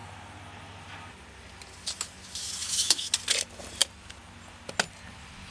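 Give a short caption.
Sharp clicks and taps of a metal drywall T-square and tape measure being handled and set down on a sheet of drywall.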